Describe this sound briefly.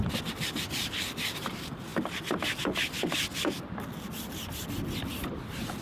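An anchor line and chain being pulled in by hand over a boat's bow.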